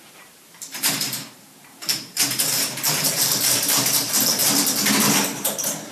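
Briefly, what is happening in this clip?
A few light clicks.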